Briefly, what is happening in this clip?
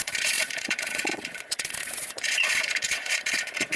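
Light metallic clicks and rattles of hand tools and bolts as the aluminium nozzle is unbolted from a homemade jet boat's jet unit, in short irregular bursts.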